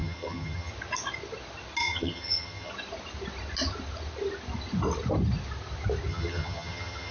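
A metal spoon clinks sharply against a plate about four times while scooping rice. About four and a half seconds in come soft, wet mouth and chewing sounds of a child eating a spoonful of rice.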